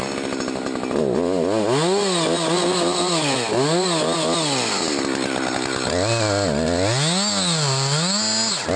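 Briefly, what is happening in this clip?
Husqvarna 357 XP two-stroke chainsaw cutting through a felled fir log, its engine note rising and falling repeatedly as the throttle is worked.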